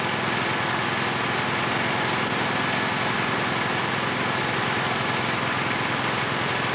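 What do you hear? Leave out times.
Walk-behind snowblower's small gasoline engine running steadily while its impeller throws grain out of the chute in a continuous rush.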